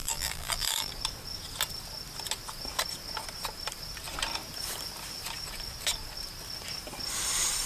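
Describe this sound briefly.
Scattered plastic and metal clicks and clatters as a folding plastic canister stand and a screw-on backpacking gas stove are fitted onto a fuel canister, over a steady high chirring of crickets.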